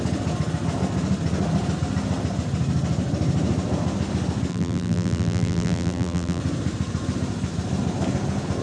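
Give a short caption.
Small outboard motor of a canoe running steadily.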